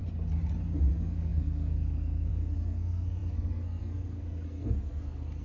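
The supercharged 6.2-litre V8 of a Ram 1500 TRX running steadily at low revs as the truck crawls up an off-road climb. Two short thumps come about a second in and again near the end.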